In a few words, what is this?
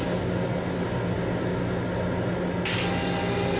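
train toilet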